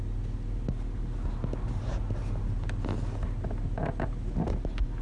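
Light handling sounds: a few short clicks and taps, the sharpest about a second in and several more near the end, over a low steady hum.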